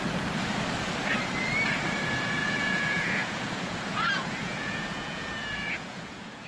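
A steady wash of water and wind noise with two drawn-out bird calls. Each call is a short sharp note followed by a held, even note lasting a second or more. The sound fades out near the end.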